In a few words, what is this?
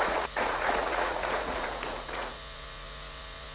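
applause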